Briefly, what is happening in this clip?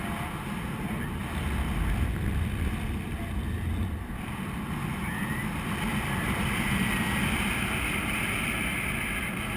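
Wind noise from the rushing airflow of a paraglider in flight, buffeting the camera's microphone: a steady rush with a low, gusty rumble that swells now and then.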